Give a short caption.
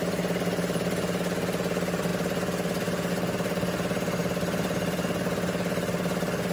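Metal lathe running with a gearbox main shaft turning in its chuck.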